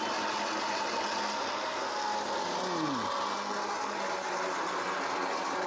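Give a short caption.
Electric mixer grinder running steadily, its steel dry jar grinding hot roasted spices into masala powder.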